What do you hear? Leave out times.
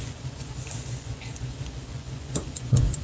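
Steady low hum inside a parked car.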